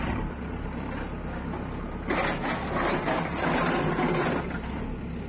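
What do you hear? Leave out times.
JCB 3CX backhoe loader's diesel engine running steadily while its rear bucket rips into mud walls.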